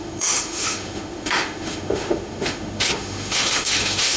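Metal spoon clinking and scraping against a stainless steel mixing bowl while seasoned potato pieces are scooped out: a string of short, irregular knocks. A faint steady hum runs underneath.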